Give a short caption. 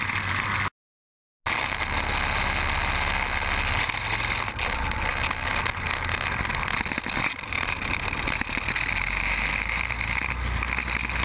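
Quad bike (ATV) engine running under way off-road, heard from the machine itself.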